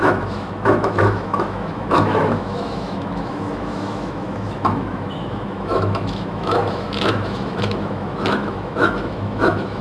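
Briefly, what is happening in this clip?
Scissors cutting along a paper pattern through folded fabric: irregular snips and scraping of the blades, over a steady low hum.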